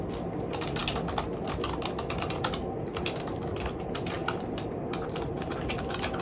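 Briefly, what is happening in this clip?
Typing on a computer keyboard.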